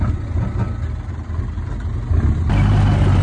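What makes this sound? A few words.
bulldozer engine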